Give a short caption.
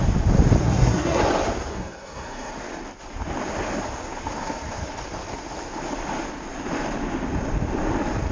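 Snowboard sliding and carving down a groomed slope.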